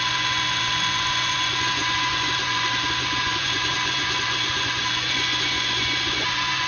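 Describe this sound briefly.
Creality Falcon 2 diode laser engraver running a job: a steady whir with a high, steady whine from its fans and motors.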